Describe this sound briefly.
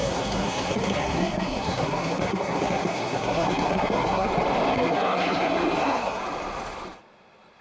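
Narrow-gauge steam train's passenger carriages rolling past close by, their wheels clattering over the rail joints.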